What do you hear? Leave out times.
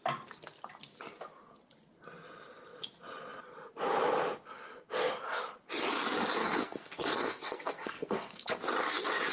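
A person slurping ramen noodles and chewing, in irregular wet bursts with a few longer slurps.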